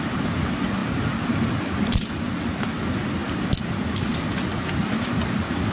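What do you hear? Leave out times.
Smoking wood campfire crackling over a steady rushing hiss.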